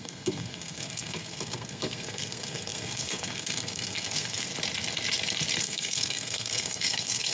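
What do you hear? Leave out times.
Breaded pollock croquettes deep-frying in hot oil in a stainless saucepan.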